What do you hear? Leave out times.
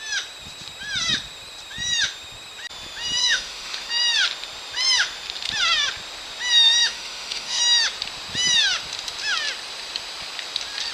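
North American porcupine calling during courtship.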